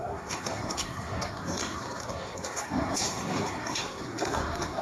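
Close-up mouth sounds of eating fried instant noodles: soft wet chewing clicks as strands are drawn in, with one sharper click about three seconds in.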